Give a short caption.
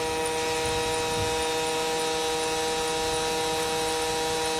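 Electric starter motor whining steadily as it cranks a model helicopter's OS .61SX glow engine, which does not fire.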